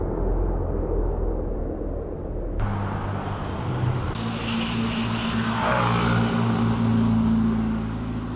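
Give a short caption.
Cars driving past on a street.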